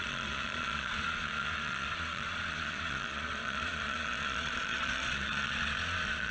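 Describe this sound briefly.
CSC RX4 motorcycle engine running under way, heard from the handlebar camera. The note is steady.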